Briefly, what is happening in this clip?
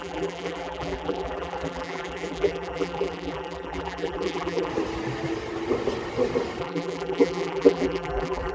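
Saikyo Line E233-series electric trains.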